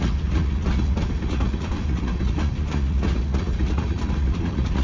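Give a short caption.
Freight train of coal hopper cars rolling past: a steady rumble of steel wheels on rail with a continuous dense clatter of wheels and couplers.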